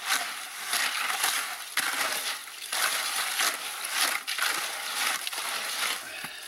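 Wet concrete mix being stirred and scraped by hand in a plastic five-gallon bucket: a continuous gritty scraping and crunching of sand and gravel against the bucket.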